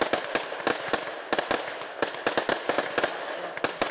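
Fireworks going off: a rapid, irregular string of sharp bangs, several a second, over a steady hiss.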